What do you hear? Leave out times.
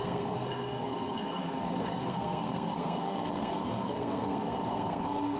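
HO-scale model coal train running past: a steady rumble of the hopper cars' wheels rolling on the model track, mixed with the sound of the locomotive's onboard sound system.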